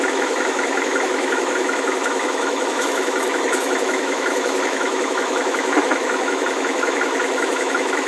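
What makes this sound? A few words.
engine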